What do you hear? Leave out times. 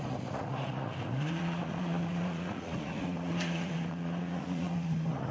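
Off-road 4x4's engine revving up and down over and over.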